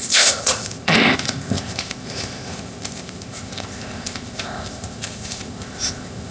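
Blue painter's tape pulled and torn, two short rips about half a second in, followed by faint rustling as the tape is wrapped around a plastic drinking straw.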